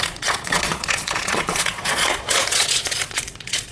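Clear plastic accessory packet crinkling and crackling as it is handled and pulled out of a small cardboard box, an irregular run of sharp crackles.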